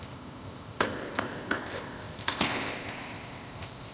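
A table tennis ball bouncing: sharp ticks, three about a second in and then a close pair, the last the loudest with a short ring after it.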